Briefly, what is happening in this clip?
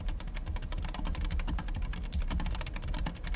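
Fast touch-typing on a custom KBD75 mechanical keyboard with Gateron Clear linear switches, PBT keycaps and a bent steel case: a quick, dense run of keystrokes at about 76 words a minute.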